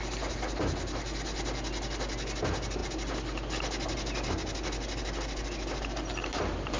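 Coloured pencil shading on paper: faint scratchy strokes, a few standing out every second or two, over a steady low hiss.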